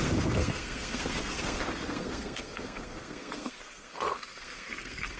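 E-mountain bike rolling over a dry, leaf-covered dirt trail: tyre and leaf rustle under wind buffeting on the camera microphone, loudest in the first second, then quieter, with a few sharp clicks and rattles from the bike.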